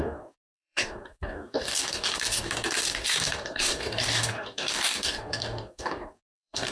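Wrapper of a Topps Allen & Ginter baseball card pack being torn open and crinkled by hand: a dense run of crackling rustles starting about half a second in and lasting about five seconds, with a couple of shorter rustles near the end.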